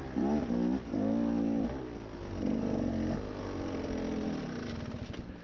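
Off-road vehicle engine revved hard in several quick bursts, its pitch shooting up and dropping back each time, then running more evenly and easing off near the end as it works up a hill climb.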